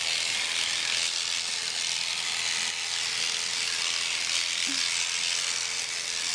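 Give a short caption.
Electric sheep-shearing clippers running steadily as they cut through a sheep's thick fleece: a constant high-pitched hiss with a steady hum beneath.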